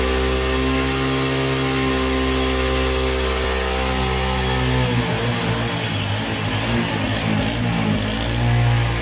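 New Honda CD 70's 70cc single-cylinder four-stroke engine running steadily for about five seconds; then its pitch wavers and dips for a few seconds before it settles again near the end.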